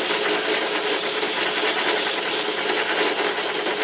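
Benchtop drill press running with a strip of 80-grit sandpaper held against a spinning Dremel cone grinding stone in its chuck: a steady grinding hiss over the motor's hum, dressing the stone's surface.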